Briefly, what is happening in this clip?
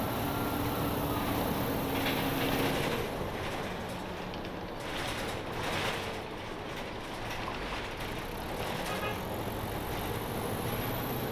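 A 1996 Nova Bus RTS-06 transit bus running.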